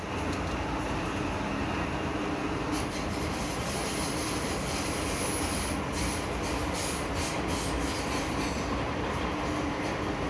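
MTR Kwun Tong Line M-Train electric multiple unit running at speed through a tunnel, with a steady rumble of wheels on rail that gets louder about half a second in. A thin high whine sounds for a couple of seconds midway.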